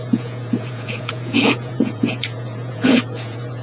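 Felt-tip marker writing on paper: short, irregular scratchy strokes as characters are drawn, a couple of them louder. A faint steady low hum runs underneath.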